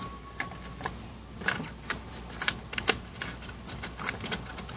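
A small paper envelope being handled and pressed in the fingers: faint, irregular paper crackles and clicks.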